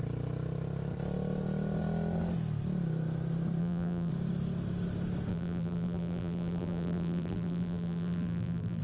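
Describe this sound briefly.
Motor scooter engine running while riding in traffic, with wind noise on the camera microphone.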